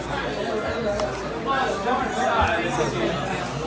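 Chatter of several voices talking in a busy dining room, with no single clear speaker.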